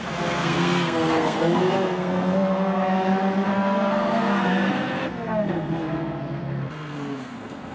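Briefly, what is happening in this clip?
Toyota Celica's four-cylinder engine being driven hard, revving up and falling away over and over as it accelerates out of and brakes into corners. The sound breaks off abruptly a few times as the shot changes.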